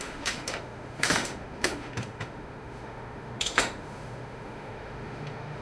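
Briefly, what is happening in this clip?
Paintbrushes, a metal palette knife and a clear plastic palette being set down on a tabletop: a series of short clacks and taps.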